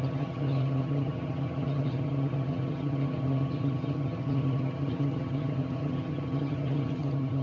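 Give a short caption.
Inside a moving coach: the engine drone and road noise run steadily.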